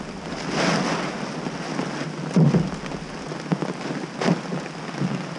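Steady rain falling, with a tarp being rustled and pulled over kayaks on a trailer and a few sharp knocks, the loudest about two and a half seconds in.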